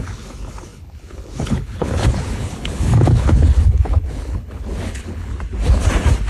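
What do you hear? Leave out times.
Irregular low thumps and rustling, the sound of a phone and clothing being handled near the microphone.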